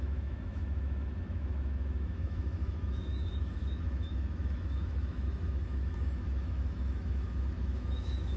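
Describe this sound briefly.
Leopard 1 tank's 10-cylinder, 37.4-litre, 830 hp engine running, first while the tank drives past.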